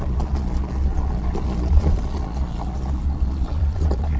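Mercedes-Benz G-Class running at low speed, heard from inside the cabin as a steady low rumble of engine and tyres as it rolls over a gravel crest onto a descent.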